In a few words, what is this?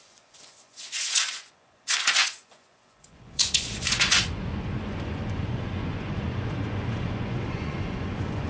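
car interior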